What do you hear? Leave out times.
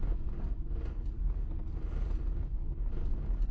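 Cabin noise of an electric minibus rolling slowly over cobblestones: a steady low rumble from the tyres on the stones, with constant small rattles and clicks.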